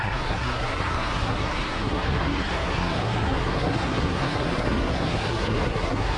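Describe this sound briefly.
Toyota Tacoma pickup driving through a shallow creek crossing.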